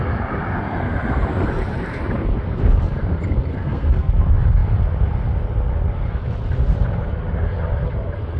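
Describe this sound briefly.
Wind noise on the microphone of a moving camera, a steady low rush with a few gusts.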